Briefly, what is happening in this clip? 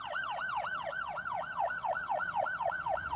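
Ambulance siren in its fast yelp mode.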